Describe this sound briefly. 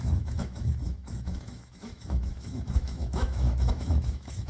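Hand saw cutting through a plastic-wrapped roll of pink fiberglass insulation in quick back-and-forth strokes.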